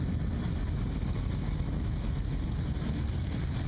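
Engine of a six-wheeled swamp buggy running steadily as it drives through shallow water, a loud, even low rumble.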